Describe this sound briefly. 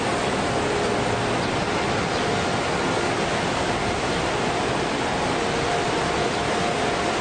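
Niagara River rapids rushing: a loud, steady wash of whitewater noise.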